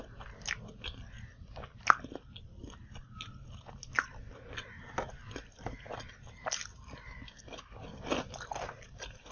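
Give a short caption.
Close-miked eating: crisp crunching bites and wet chewing of a deep-fried samosa and raw vegetables.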